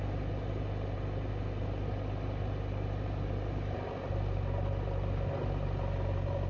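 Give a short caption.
JCB backhoe loader's diesel engine running steadily as the machine works.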